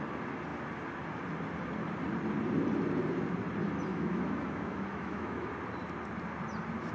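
Steady low rumble of distant vehicle noise, swelling slightly about two seconds in, with a few faint, brief high chirps of small birds.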